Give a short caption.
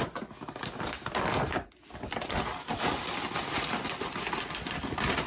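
Plastic bag of earthworm castings crinkling as it is handled and tipped to pour castings onto a tray of moist potting mix.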